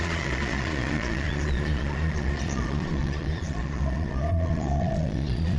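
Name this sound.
dove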